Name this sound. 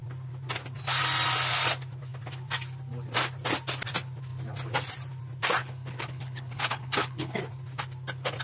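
drawer runner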